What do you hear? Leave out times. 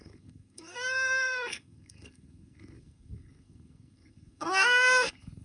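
A cat meowing over and over.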